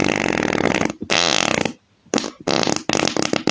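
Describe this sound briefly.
A string of farts, about fifteen one after another with dead-silent gaps between.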